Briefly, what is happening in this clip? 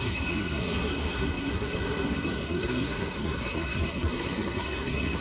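Loaded limestone hopper cars of a freight train rolling steadily past over the crossing: a continuous low rumble of wheels on rail that swells and eases a little, with steady high-pitched tones sounding over it throughout.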